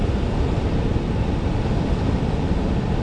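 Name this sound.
car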